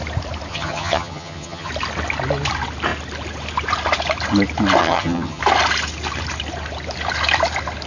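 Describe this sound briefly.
Shallow muddy water sloshing and splashing as people wade and grope with their hands through the mud of a drained pond, with trickling water throughout.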